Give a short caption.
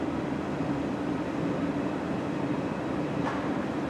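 Steady noise of a glassblowing hot shop's equipment: gas-fired glory holes and furnaces burning and ventilation fans running, with a steady low hum and a couple of faint taps.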